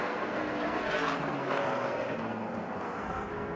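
Engines of several Stadium Super Trucks racing in a tight pack, with overlapping engine notes. Some of the notes fall in pitch between about a half and one and a half seconds in.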